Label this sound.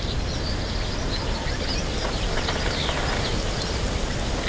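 outdoor ambience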